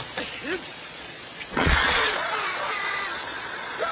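Heavy rain falling steadily. About two seconds in comes a sudden loud wet splat, a dilophosaurus spitting venom into a man's face, followed by wavering cries.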